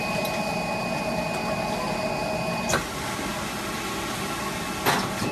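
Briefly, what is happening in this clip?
Sleeve placket folding machine with strong suction running.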